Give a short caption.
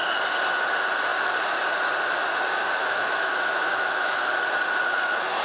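Vertical bandsaw running and cutting through a flat metal strip: a steady whirring hiss that starts and stops abruptly.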